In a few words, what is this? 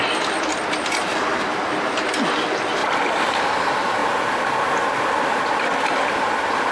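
river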